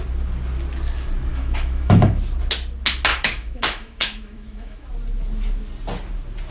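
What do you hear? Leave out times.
Knocks and clicks of things being handled on workshop shelves.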